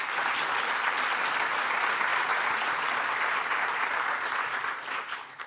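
Audience applauding, a dense patter of many hands clapping that swells quickly, holds steady and dies away near the end.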